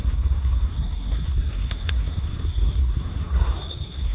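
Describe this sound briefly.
Night insects: a steady high-pitched whine and a pulsing, cricket-like trill that comes in bursts.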